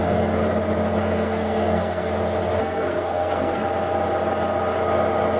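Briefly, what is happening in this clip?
Bandsaw running with a steady hum while its blade cuts through a block of wood.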